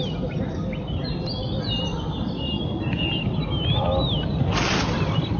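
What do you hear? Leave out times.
Savanna ambience: several birds chirping with short, rising and falling notes over a steady low background noise.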